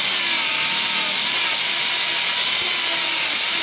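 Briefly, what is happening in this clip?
Handheld electric angle grinder running with an abrasive sanding disc, grinding and sanding the edges of a pine wooden gear. The motor's whine wavers in pitch as the disc is pressed into the wood and eased off.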